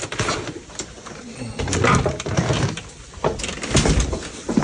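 A door being opened, with a sharp clunk about two seconds in and a second, softer clunk about four seconds in.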